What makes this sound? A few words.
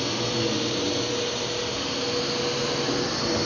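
vacuum cleaner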